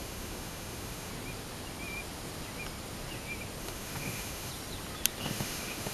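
Open-air meadow ambience: a low, steady rumble with faint, short bird chirps scattered every half second or so, and one sharp click about five seconds in.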